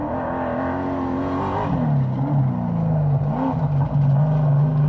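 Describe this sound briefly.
Off-road trophy truck engines at racing speed, revving up and lifting off again and again.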